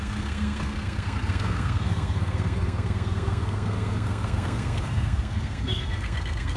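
Auto-rickshaw (tuk-tuk) engine running steadily while the vehicle drives through traffic, a low drone heard from inside the open cab, with street traffic noise around it.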